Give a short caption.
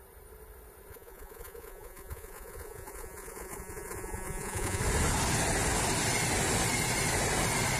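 ES2GP "Lastochka" electric multiple unit approaching at speed, its sound growing steadily louder.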